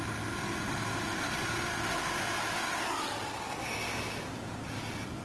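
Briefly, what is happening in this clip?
Electric RC truck speeding toward and past the camera on concrete.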